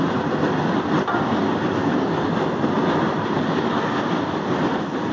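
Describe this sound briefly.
Indian Railways freight train of loaded open-top wagons passing close by at speed: a steady, even noise of steel wheels rolling on the rails.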